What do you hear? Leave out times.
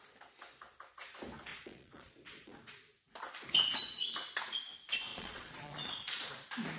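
Table tennis ball clicking off paddles and the table in quick back-and-forth rallies, sharp pinging taps at irregular intervals with short pauses between points.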